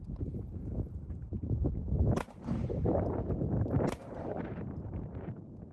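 Two 9mm pistol shots from a Sig P320 M17, about a second and a half to two seconds apart, each followed by a brief echo.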